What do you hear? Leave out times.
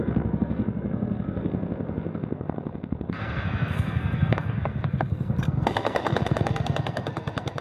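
Rapid-fire gun on an attack helicopter firing two long sustained bursts.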